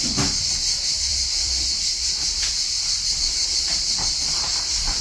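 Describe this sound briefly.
Steady, high-pitched insect buzzing, such as a summer cicada chorus, over a low rumble, with a few faint knocks.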